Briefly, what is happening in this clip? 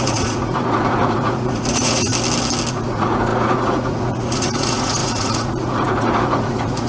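Drill press motor running with a steady hum while a brad point bit cuts into a resin pen blank in short pecks.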